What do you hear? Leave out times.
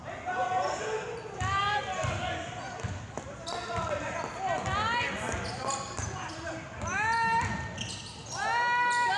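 Basketball game in a gym: a ball dribbling on the hardwood court, with several short rising sneaker squeaks and spectators' voices echoing in the hall.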